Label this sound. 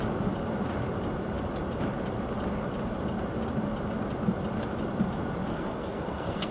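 car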